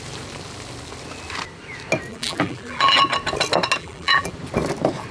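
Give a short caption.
Small square glass seasoning jars clinking against one another as they are handled and set down on a wooden table.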